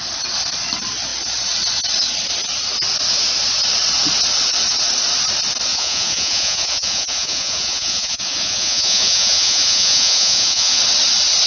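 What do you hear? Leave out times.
Thin-cut carne asada beef steaks sizzling on an electric indoor grill as they are turned with metal tongs.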